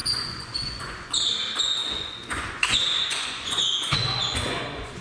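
Table tennis rally: the ball clicks back and forth off the bats and the table, about two hits a second, several of them followed by a brief high ringing tone. Some low thuds come from the players' footwork around the middle of the rally.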